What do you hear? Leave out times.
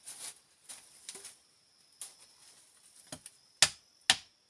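A wooden stake being pounded into the ground during trap setting.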